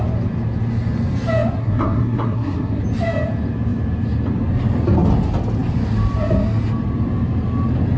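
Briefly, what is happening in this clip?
Autocar ACX Heil Freedom front-load garbage truck working a dumpster.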